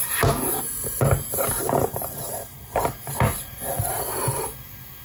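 Tomy i-SOBOT toy robot moving under remote control: servo noise with several sharp plastic clacks as its limbs and feet knock on the surface, dying away near the end.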